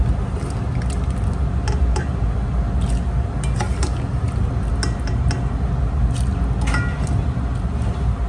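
Kitchen utensils and dishes clinking now and then, with one brief ringing clink near the end, over a steady low rumble.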